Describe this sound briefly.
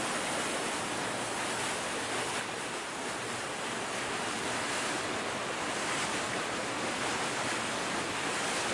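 Steady rushing of wind and water around a small boat moving along a river.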